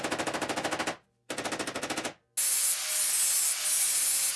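Two short bursts of rapid, even chatter from a power tool on the steel rocker panel. Then, about two and a half seconds in, an angle grinder grinds steadily on the welded rocker, a loud high hiss over a faint motor whine.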